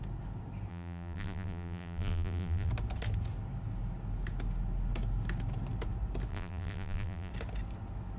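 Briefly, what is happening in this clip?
Typing on a computer keyboard: irregular runs of key clicks with short pauses.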